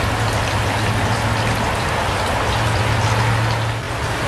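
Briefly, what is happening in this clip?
Steady rain falling, with scattered individual drops ticking through the wash of noise.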